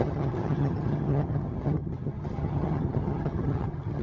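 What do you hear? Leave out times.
Suburban electric train (elektrichka) running on the track, heard from aboard: a continuous rumble of wheels on rails with clickety-clack over the rail joints.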